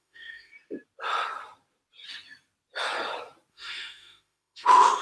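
A man breathing hard from exertion during a squat-and-twist exercise: a series of short, forceful exhalations about once a second, the loudest one near the end.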